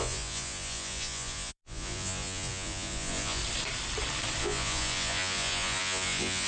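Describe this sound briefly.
Onions and sliced meat sizzling in butter in a wok, with a steady frying hiss, stirred with a wooden spatula.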